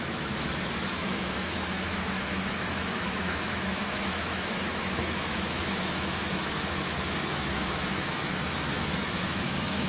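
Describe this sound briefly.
A steady hiss with a faint low hum fills the public washroom.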